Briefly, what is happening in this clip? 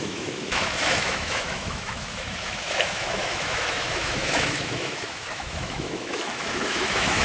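Wind buffeting the microphone over the wash of small waves lapping at a grassy shoreline.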